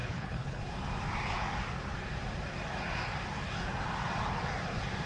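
Aircraft engines running on a carrier flight deck: a steady, noisy rumble with a higher hiss that swells and fades about every second and a half.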